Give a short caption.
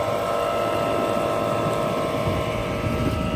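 Hangkai 48V 1200W electric outboard motor running at cruising speed: a steady whine of several pitched tones over a low rushing noise.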